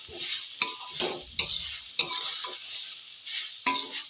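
Metal spatula scraping and clinking against a metal kadai as grated carrot, onion and peas are stirred, with a steady sizzle of the vegetables frying in oil underneath. The strokes come roughly every half second, a few with a short metallic ring.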